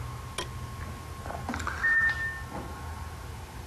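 A single sharp mouse click about half a second in, then a brief, faint high beep about two seconds in, over quiet room tone with a faint steady whine.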